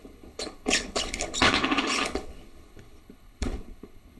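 Metal brackets and the rear hub-motor wheel of an electric scooter clinking and knocking as they are pulled apart by hand, with a longer scraping rattle about one and a half seconds in and a dull thump near the end.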